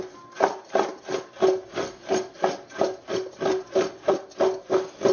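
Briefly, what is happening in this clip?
Quartered raw potatoes tossed in a stainless steel mixing bowl to coat them in olive oil and spices.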